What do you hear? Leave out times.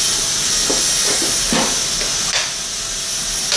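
Dental handpiece spinning a perforated diamond stripping disc against the enamel between two upper incisors: a steady hiss with short sharp scrapes and clicks where the disc touches the teeth.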